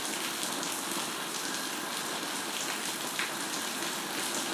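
Chopped coconut flower sizzling steadily in a hot pan as it is stirred and dried out, with one faint click of the spoon about three seconds in.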